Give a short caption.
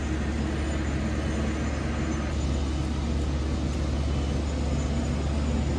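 Road-construction machinery, an asphalt paver among it, running.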